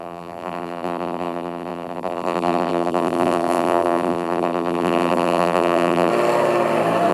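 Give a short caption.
Two pickup truck engines revving hard under load as the trucks pull against each other on a tow strap in a tug-of-war.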